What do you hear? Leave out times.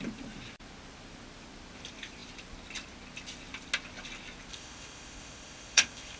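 Scattered light clicks and knocks of people moving and handling gear.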